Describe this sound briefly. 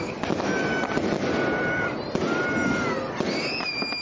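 Fireworks display: continuous bangs and crackling, with several high whistles that glide down, hold steady or arch up and down over the top.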